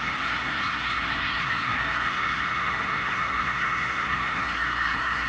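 Steady diesel engine sound from the sound-equipped HO scale model diesel locomotives as the train rolls slowly forward. It is thin and even, with little bass.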